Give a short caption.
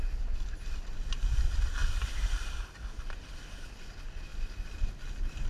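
Wind buffeting the camera microphone with a low rumble, over the hiss of skis sliding on packed snow during a downhill run.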